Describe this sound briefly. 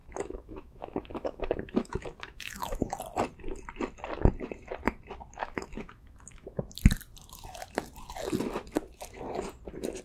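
Close-miked eating sounds of biting into and chewing a sweet red bean cream tart, with the pastry shell crunching in quick, irregular bursts between bites.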